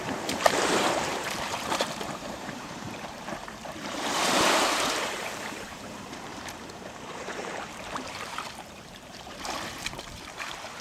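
Small waves washing in over the sand at the shoreline, swelling loudest about half a second in and again around four seconds in, with lighter lapping and splashing between.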